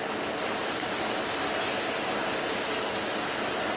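Wood fire burning in a metal fire pit, faint and steady, with one sharp crackling pop about a second in.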